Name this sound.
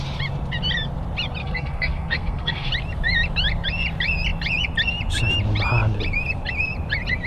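animal chorus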